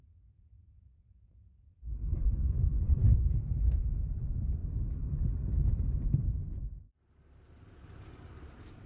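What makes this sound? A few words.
car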